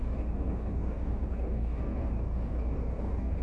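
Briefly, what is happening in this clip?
Steady low rumble of a stationary car's engine idling, heard from inside the cabin, with a faint wash of street traffic.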